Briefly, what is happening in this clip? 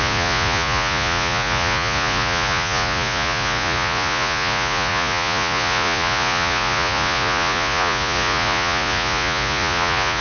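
Heavy rain and hail pouring down onto pavement, a steady, dense hiss that does not let up.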